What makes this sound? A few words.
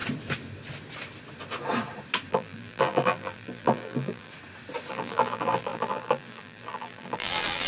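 sheet sander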